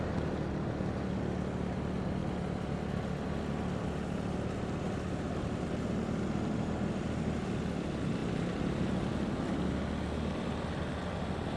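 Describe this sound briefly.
Vehicle engine running steadily on the move, with road and wind noise.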